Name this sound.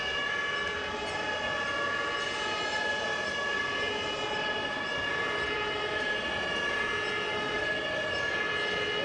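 siren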